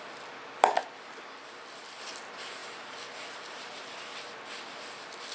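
A plastic bowl is set down on a wooden table with one sharp knock about a second in. After it come the soft, scratchy rustles of plastic-gloved hands rubbing a dry spice rub into a raw beef steak.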